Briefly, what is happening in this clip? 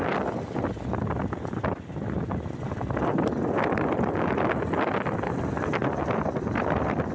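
Wind rushing and buffeting over a phone's microphone on a moving motorcycle, with the motorcycle's engine running underneath.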